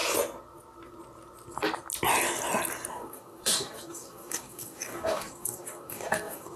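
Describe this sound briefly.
Close-miked sounds of a person eating spicy ramyun: wet chewing and mouth noises, with a few sharp clicks.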